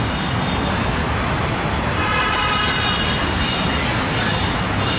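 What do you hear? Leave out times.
Outdoor background noise: a steady low rumble.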